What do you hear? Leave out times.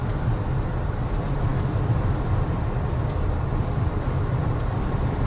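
Semi truck's diesel engine and tyres running steadily at highway speed, heard from inside the cab as an even low rumble with road noise.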